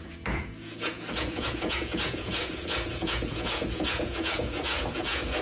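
Hand rasp filing a wooden workpiece held in a bench vise, in quick regular strokes about three a second, to fair out a bump in a tiller's curve. There is a single sharp knock about half a second in, and the strokes stop abruptly near the end.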